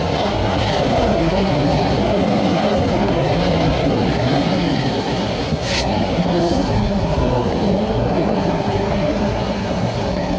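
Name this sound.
surf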